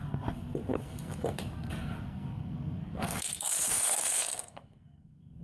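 A tower of stacked dominoes collapsing: after a few light knocks, about three seconds in comes a loud clatter of dominoes spilling onto a hard floor, lasting about a second and a half.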